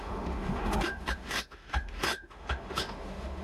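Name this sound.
MIG welder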